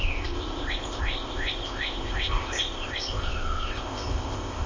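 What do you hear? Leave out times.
A bird singing: a long falling whistle.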